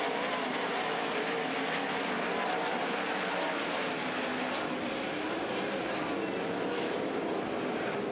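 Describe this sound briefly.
A field of winged sprint car engines circling a dirt oval, many engines running at once with their pitches rising and falling over one another in a loud, continuous mass of engine sound.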